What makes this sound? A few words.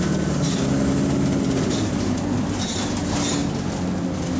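bus engine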